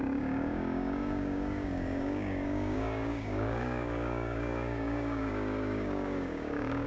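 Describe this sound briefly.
Yamaha TW200's air-cooled single-cylinder four-stroke engine running under load as the bike rides over a rutted dirt trail.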